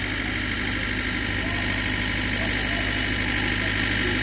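Steady low drone of an idling engine.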